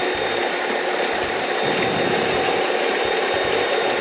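Electric kitchen mixer whipping fresh cream and sugar, its motor running at a steady whir with a faint held tone.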